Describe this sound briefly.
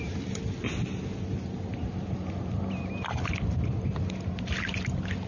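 Footsteps squelching and splashing through wet tidal mud and shallow water, with irregular short wet sucks and splashes over a low steady rumble.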